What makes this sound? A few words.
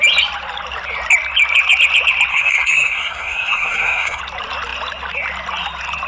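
thrush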